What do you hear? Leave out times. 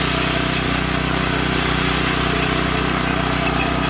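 Yard Machines 5 hp tiller's small single-cylinder gas engine running steadily under load while its tines churn through soil.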